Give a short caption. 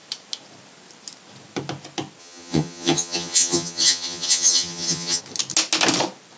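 Hand screwdriver turning out the screws of a plastic outlet faceplate and the plate being handled off the wall: irregular small clicks, taps and scrapes.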